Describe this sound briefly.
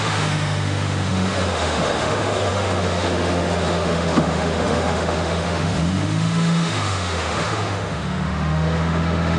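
Motor vehicle engine pulling away and driving, its revs rising and falling several times.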